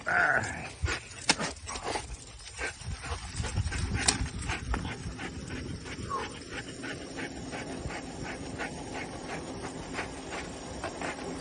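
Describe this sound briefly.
A dog whimpering as it runs alongside a moving bicycle, tugging at the rider's trouser leg.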